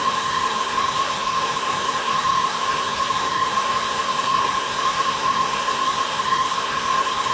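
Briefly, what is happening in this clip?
A man's scream of 'aaaa', artificially stretched into one unbroken tone that holds the same pitch and loudness with no pause for breath.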